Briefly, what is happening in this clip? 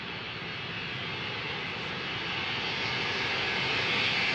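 Boeing 707-321B's four Pratt & Whitney JT3D turbofans at takeoff power during the takeoff roll and climb-out, screaming loud.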